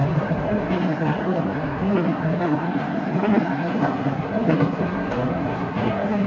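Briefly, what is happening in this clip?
Running noise inside a moving Nankai Kōya Line electric train: a steady rumble of wheels on rail with a thin steady whine and occasional clicks at uneven spacing.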